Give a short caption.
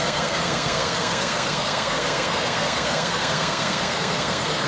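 Mountain stream running steadily: an even, unbroken rush of flowing water.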